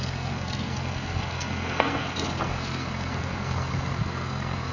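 Tractor engine idling with a steady low hum.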